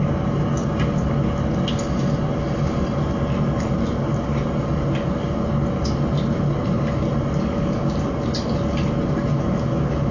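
A cat eating from a bowl of dry kibble and salmon: wet chewing broken by scattered short, crisp crunches, over a steady low hum.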